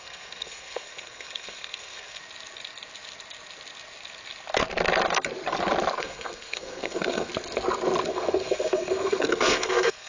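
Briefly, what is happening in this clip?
Underwater water noise heard through a camera housing.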